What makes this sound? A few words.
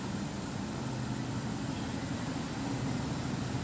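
machine hum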